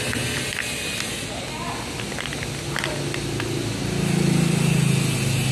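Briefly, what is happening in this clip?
Sharp plastic clicks and knocks as a Panasonic EZ6507 12 V cordless drill-driver is handled and its battery pack is pushed into the handle.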